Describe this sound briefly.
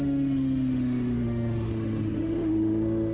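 2005 Suzuki GSX-R1000 K5 inline-four engine under way, its note rising and falling with the throttle, with several sudden jumps in pitch at gear changes, over steady wind and road noise.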